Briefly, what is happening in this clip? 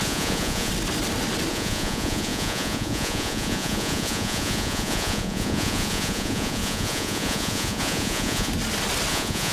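Heavy wind-driven rain hitting a vehicle's windshield and roof, heard from inside the car as a dense, steady hiss.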